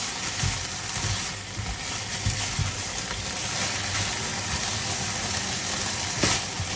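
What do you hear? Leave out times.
Beef strips sizzling steadily in a hot nonstick frying pan, stirred and turned with metal tongs.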